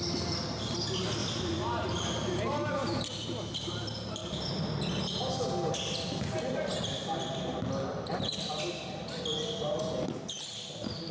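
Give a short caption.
Basketball scrimmage in a large gym: the ball bouncing on the hardwood floor, short high squeaks of sneakers, and indistinct voices of players calling out, all with a hall echo.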